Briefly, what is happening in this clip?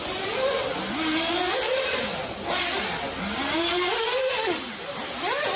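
Radio-controlled off-road buggy running laps on a dirt track, its motor pitch rising and falling over and over as it accelerates down the straights and backs off for the corners and jumps.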